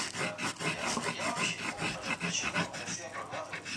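Pencil scratching back and forth on a sheet of paper over a wooden table, quick repeated shading strokes several times a second.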